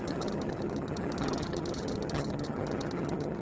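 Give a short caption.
Steady rush of wind on the microphone and tyre noise from a bicycle riding along a paved road.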